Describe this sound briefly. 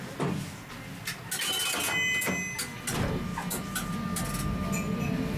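Prague tram standing at a stop, with sharp clicks and a few short beeps from the cab.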